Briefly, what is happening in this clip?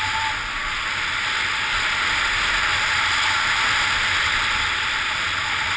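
Steady rushing hiss of sliding fast down a packed-snow track, with air rushing over the camera, swelling and easing as the speed changes.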